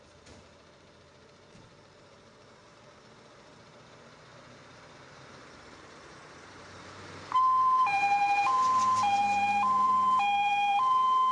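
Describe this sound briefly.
A MAN fire engine's diesel engine rumbles, growing louder as the truck pulls out.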